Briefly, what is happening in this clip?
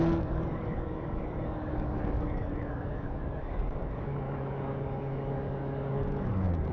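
Sport motorcycle fitted with a new exhaust, ridden at road speed.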